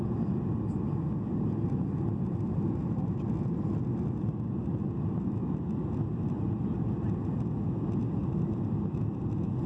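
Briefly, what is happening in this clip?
Steady low rumble of cabin noise inside a Boeing 737-800 on final approach, from its CFM56-7B engines and the air rushing over the wing with the flaps extended.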